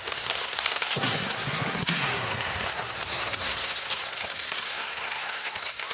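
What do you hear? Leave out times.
Fireworks missile batteries firing in rapid succession: a continuous dense barrage of pops and crackling.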